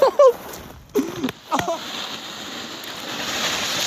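A couple of brief voice exclamations, then the hiss of a snowboard sliding over snow, growing steadily louder over the last two seconds as the rider comes in close.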